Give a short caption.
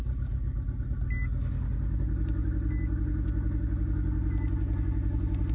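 A car engine started by push-button, running with its catalytic converter missing from the exhaust: a few short beeps, a brief build-up as it cranks.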